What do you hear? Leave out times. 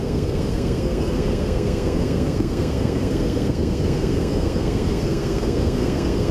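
Steady, loud wind buffeting on the camera's microphone as a car drives at track speed.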